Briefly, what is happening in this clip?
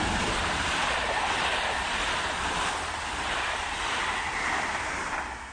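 Rhein-Ruhr-Express Siemens Desiro HC electric multiple unit running through the station without stopping.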